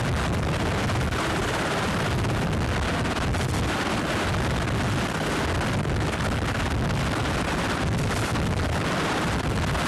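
Navy H-60 Seahawk helicopter hovering low: loud, steady rotor and turbine noise, with wind buffeting the microphone.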